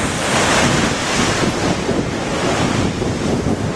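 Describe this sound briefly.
Sea waves breaking and washing along the side of a stone pier, with wind buffeting the microphone.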